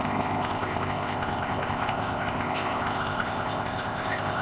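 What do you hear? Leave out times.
Semi-truck's diesel engine running steadily as the rig backs slowly.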